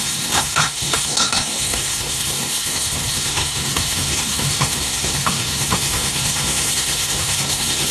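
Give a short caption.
Pork-wrapped rolls sizzling steadily as they fry in a pan, with a few sharp clicks and knocks scattered through.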